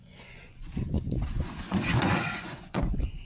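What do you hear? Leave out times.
Blue plastic feed troughs made from cut barrels being handled and turned over on the ground: irregular dull knocks and scraping.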